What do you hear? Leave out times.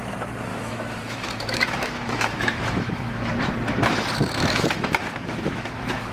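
Tracked demolition excavator's diesel engine running steadily while its grab tears into a prefabricated timber-and-panel building.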